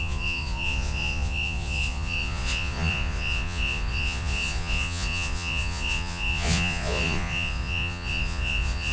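A cricket chirping steadily outdoors at night, short chirps of one pitch at about three a second, with faint soft taps from the work at the cutting board.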